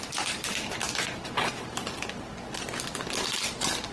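Plastic packaging crinkling in the hands as small board game components are handled, in quick irregular crackles with a louder flurry about three and a half seconds in.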